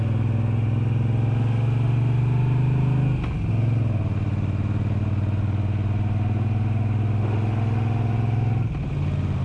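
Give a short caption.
Moto Guzzi V7 850's air-cooled transverse V-twin running through Mistral Shorts slip-on exhausts under way. Its note rises and falls with the throttle and breaks off briefly a few times.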